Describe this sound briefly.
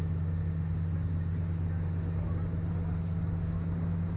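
Towboat engine throttling up to pull a rider out of the water.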